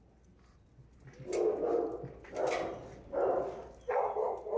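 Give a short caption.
A dog barking.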